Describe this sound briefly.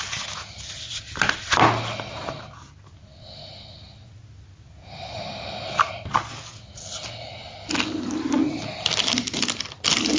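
Cardboard box, plastic wrap and paper packaging handled and pulled open: irregular crinkling, rustling and tearing.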